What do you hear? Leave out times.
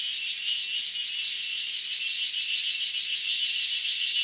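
Insects buzzing in chorus: a steady, high-pitched buzz made of very fast pulses.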